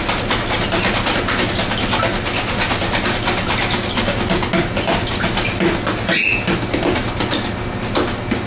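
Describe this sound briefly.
Baby cockatiels bathing in a shallow dish of water.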